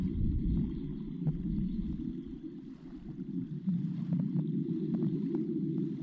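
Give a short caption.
Underwater ambient noise heard through a submerged camera.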